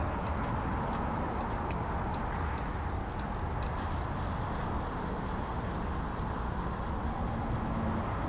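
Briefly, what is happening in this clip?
Wind rumbling on a GoPro's microphone as the bicycle rolls along a city road, with road traffic noise swelling and fading alongside.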